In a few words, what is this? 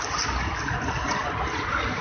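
flowing water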